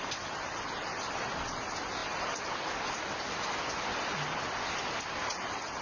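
Steady rain falling on a tent's tarpaulin, heard from inside the tent.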